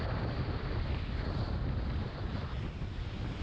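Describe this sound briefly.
Heavy wind noise on the microphone while riding a kiteboard, with water rushing and splashing against the board.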